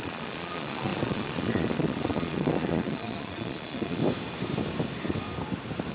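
A steady mechanical drone with uneven low rumbling underneath.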